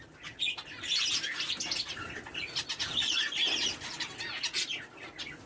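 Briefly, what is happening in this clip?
A mixed aviary flock of canaries and finches chirping and calling continuously, with short flutters and flaps of wings scattered throughout.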